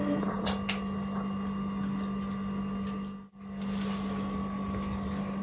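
A faint, steady low hum, with a couple of faint clicks about a second in; it drops out for an instant a little past halfway.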